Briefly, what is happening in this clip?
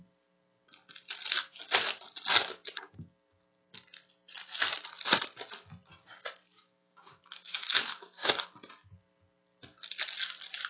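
Foil wrappers of Optic retail trading-card packs crinkling and tearing as packs are ripped open one after another. Light rustling and two sharp knocks come first.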